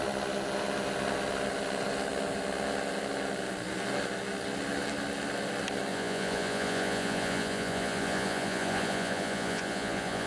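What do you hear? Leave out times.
Large six-rotor crop-spraying drone with 30-inch propellers hovering and flying overhead: the steady hum of its electric motors and propellers, several tones wavering slightly as it moves.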